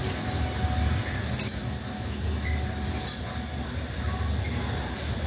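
A metal spatula scraping around a steel kadai, with a handful of sharp clinks against the pan, over a steady low hum. The spatula is gathering a fried mix of cashews, melon seeds and coconut powder.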